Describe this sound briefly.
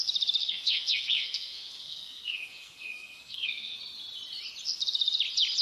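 A songbird singing.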